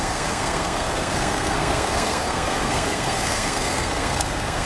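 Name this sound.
traffic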